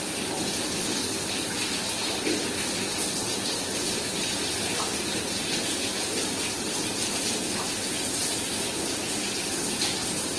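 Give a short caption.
Rainwater running and dripping: a steady rushing hiss scattered with many small drop ticks.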